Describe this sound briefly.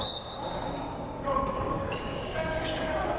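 A basketball bouncing on a hardwood gym floor amid continuous overlapping chatter from spectators and players in a large gymnasium.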